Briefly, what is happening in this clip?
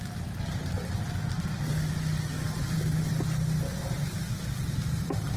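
A lemongrass mixture frying in a metal wok while a metal ladle stirs it, over a steady low hum.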